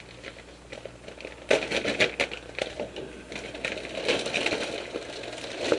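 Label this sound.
plastic bag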